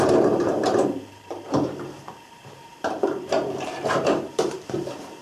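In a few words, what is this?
sewing machine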